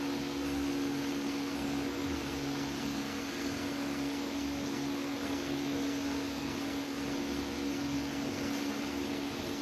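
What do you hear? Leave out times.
A small motor running steadily, giving an even low hum with no change in pitch or level.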